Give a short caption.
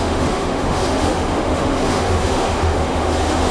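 Moscow Metro train running between stations, heard from inside the carriage: a steady, loud rumble of wheels on rails with a low hum underneath and scattered clicks and rattles throughout.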